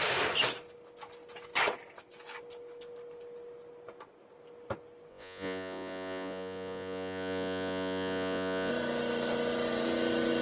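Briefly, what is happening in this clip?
Metal clanks, knocks and scraping from a floor jack and jack stand being set under a pickup's axle.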